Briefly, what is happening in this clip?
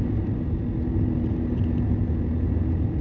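Jet airliner's engines and airflow heard from inside the cabin during takeoff and initial climb: a loud, steady low rumble with a faint steady high whine.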